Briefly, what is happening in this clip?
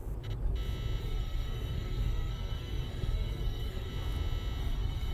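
Car driving on a slushy road, heard from inside the cabin through a dashcam microphone: a steady low road and engine rumble.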